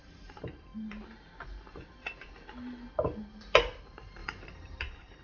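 Wooden rolling pin rolling out rye dough on a wooden butcher block: a run of uneven clicks and knocks, about two a second, as the pin and its handles rattle back and forth, with one sharper knock about three and a half seconds in.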